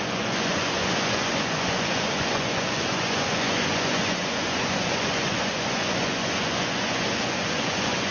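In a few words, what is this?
waterfall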